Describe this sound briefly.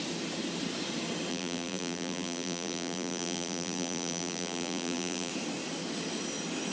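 Double-stack container freight train rolling past on a curve: the steady rumble and clatter of its wheels on the rails, with a faint high wheel squeal now and then.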